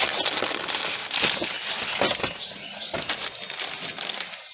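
Clear plastic wrapping around a new air filter crinkling and rustling as it is handled and taken out of its cardboard box, with irregular crackles that are busiest in the first three seconds and thin out toward the end.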